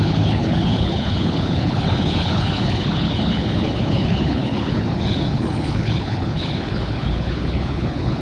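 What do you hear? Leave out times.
Steady city traffic rumble with vehicle horns.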